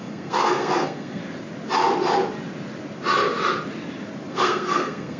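A boxer's sharp exhalations in time with his punches while shadowboxing hooks: four short bursts of hard breathing, each a quick double huff, about every second and a half.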